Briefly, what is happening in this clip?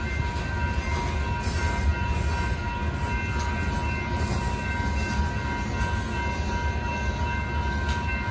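Freight cars of a BNSF manifest train rolling steadily through a grade crossing, a heavy low rumble of wheels on rail, with the crossing bells ringing over it.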